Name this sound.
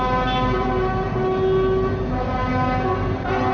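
vehicle horn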